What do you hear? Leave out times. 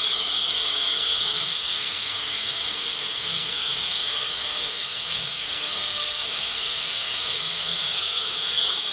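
CNC router spindle cutting profile grooves into MDF: a loud, steady hiss of the spinning bit.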